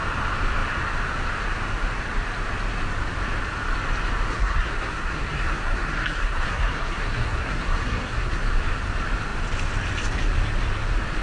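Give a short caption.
Steady wind rush on a helmet-mounted camera's microphone while cycling, mixed with the hiss of expressway traffic alongside.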